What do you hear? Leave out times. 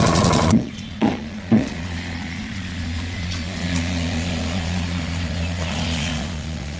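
Small diesel water-pump engine running loudly, with its steady firing pulse and the hiss of the water jet.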